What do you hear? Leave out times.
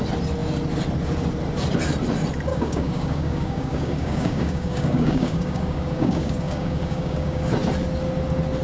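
Express train running noise heard from inside a carriage as the train gathers speed: a steady low hum with a faint whine that rises slowly in pitch, and scattered clicks of the wheels on the rails.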